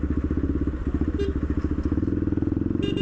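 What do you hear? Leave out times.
Bajaj Pulsar NS200's single-cylinder engine running through an aftermarket Akrapovic exhaust with the dB killer removed, giving a loud, fast, even exhaust pulse while the bike is ridden.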